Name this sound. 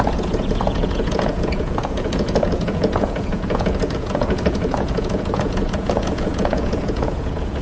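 footsteps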